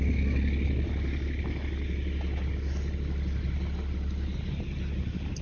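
Thomas C2 school bus engine idling steadily, a low even rumble with a faint high whine above it.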